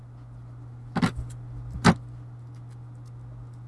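Two short, sharp clicks about a second apart over a steady low electrical hum.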